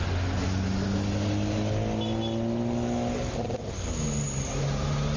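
A vehicle engine pulling hard, its pitch rising steadily for about four seconds, then dropping suddenly at a gear change and pulling again at a lower pitch.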